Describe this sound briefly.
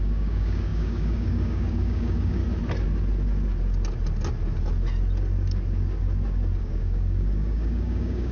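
Pro Street Chevy Nova's engine running loud and deep at low cruising speed. Its note steps between a lower and a higher pitch a few times as the throttle changes.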